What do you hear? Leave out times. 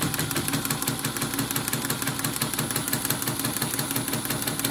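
CNY embroidery machine, covers off, stitching out a design.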